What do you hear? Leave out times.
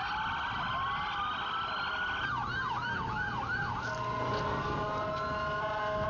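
Several emergency-vehicle sirens sounding together.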